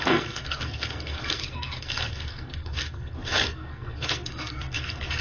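A handful of sharp, unevenly spaced plastic clicks and taps, the loudest about a quarter second in, from hands working the clear plastic cover of a wall-mounted smart meter enclosure, over a low steady hum.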